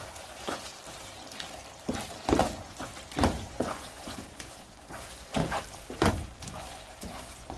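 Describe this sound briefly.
A spoon stirring a meat, potato and carrot pie filling in a pot as a flour-and-water thickener is worked in, with irregular knocks and scrapes of the spoon against the pot over a faint simmer.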